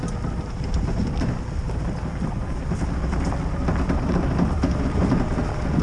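Mitsubishi pickup truck rolling slowly downhill on a gravel track: a steady low rumble of engine and tyres, with small crackles of gravel crunching under the wheels.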